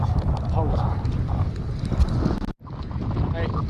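Strong mountain wind buffeting the camera's microphone, a heavy, steady low rumble. It cuts out for an instant about three-quarters of the way through, then carries on as strongly.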